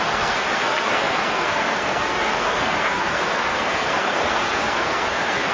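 Steady rush of flowing river water, an even wash of noise with no breaks.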